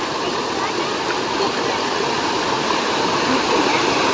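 Small rocky stream with a low waterfall: a steady rush of water spilling over rocks into a shallow pool, growing a little louder toward the end.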